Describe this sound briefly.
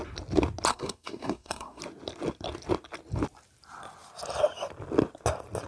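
Close-miked chewing and mouth sounds of a person eating a soft whitish food from a spoon.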